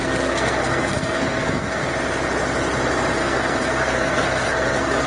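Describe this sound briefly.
Brush fire burning in dry scrub: a continuous loud crackling and rushing noise over a steady low hum.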